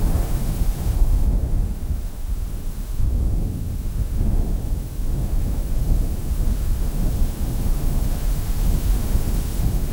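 Wind buffeting the camera's microphone: a loud, gusty low rumble that rises and falls throughout.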